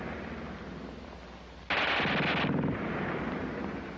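A German machine gun firing a fast ripping burst of about a second, its shots too quick to count. The end of an earlier burst cuts off right at the start.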